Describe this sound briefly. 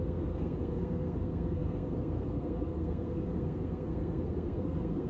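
Steady, unchanging low drone of an Airbus A320neo's engines and airflow, heard inside the cabin from a window seat over the wing.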